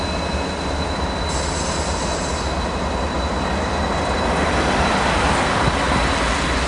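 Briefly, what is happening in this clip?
Union Pacific diesel-electric freight locomotives running as they pass, a steady heavy engine rumble with rail noise.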